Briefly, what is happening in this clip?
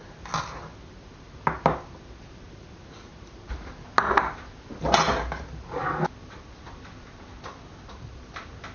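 Large kitchen knife chopping onion on a bamboo cutting board.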